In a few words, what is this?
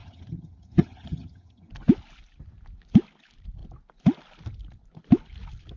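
catfish clonk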